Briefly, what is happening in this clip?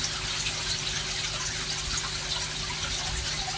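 Water trickling steadily, with small drips and light splashes, over a faint steady hum.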